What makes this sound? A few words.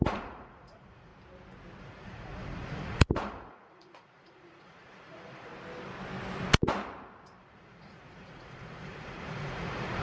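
handgun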